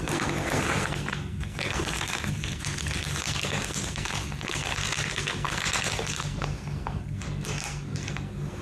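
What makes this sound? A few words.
plastic bag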